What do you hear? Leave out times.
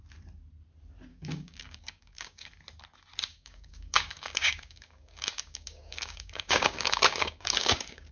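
Fluffy slime being pulled apart and pressed into shape by hand, with irregular sticky crackling and tearing sounds.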